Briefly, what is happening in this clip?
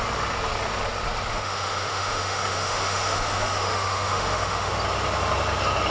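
Diesel engine of heavy earthmoving equipment running steadily with a deep drone.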